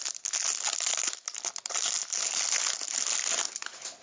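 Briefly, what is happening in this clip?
Crinkling and tearing of the wrapping on a box and pack of 2007 Leaf Limited football trading cards as they are opened.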